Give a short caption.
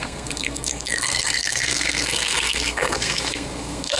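Liquid pouring and dripping in two longer stretches.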